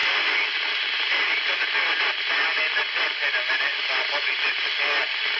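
Uniden 300 CB radio on FM receiving an incoming transmission: a faint voice buried under steady static hiss from the set's speaker.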